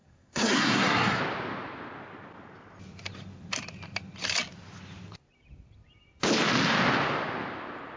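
Two rifle shots from a Christensen Arms MPR .308 bolt-action rifle fitted with its factory muzzle brake, about six seconds apart, each report echoing away over two to three seconds. Between the shots the bolt is worked with a few sharp metallic clicks.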